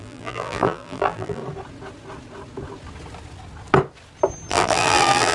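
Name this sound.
cordless drill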